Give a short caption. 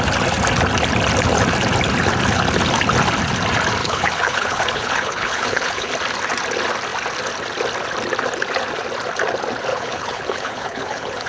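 Water trickling and splashing along the hull and outrigger float of a sailing sea-kayak trimaran.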